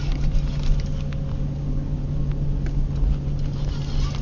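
Wind rumbling on the microphone over a steady low hum, with a few faint ticks from a baitcasting reel being cranked against a heavy catfish.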